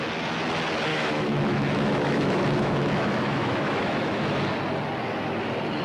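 Propeller-driven piston aircraft engines running in flight, a steady drone that swells about a second in.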